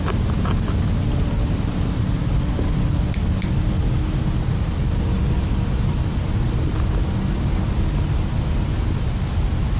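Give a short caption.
Crickets chirping in a steady, fast pulsing trill over a low, steady rumble.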